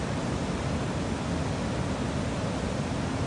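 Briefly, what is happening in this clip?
Waterfall's rushing water, a steady, even noise that holds without a break.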